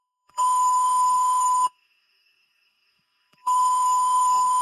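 Fire dispatch radio alert tone: two identical steady high beeps, each about a second and a quarter long, with about two seconds between them, signalling an incoming fire and rescue dispatch call.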